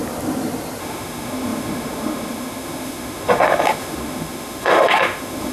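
Two short clattering clicks of small hard objects about a second apart, the second louder: makeup brushes and product cases being handled and set down.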